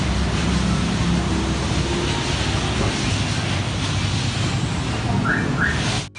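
Steady rumble of street traffic. Two short high chirps sound about five and a half seconds in, and a moment later the sound briefly cuts out.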